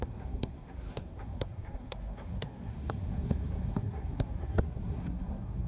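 Football being juggled on the feet: a short tap of boot on ball at each touch, about two a second, evenly spaced.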